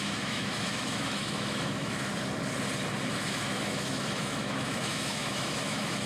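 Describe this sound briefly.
Deutz-Allis Gleaner L3 combine running under load while harvesting wheat: a steady engine and threshing drone.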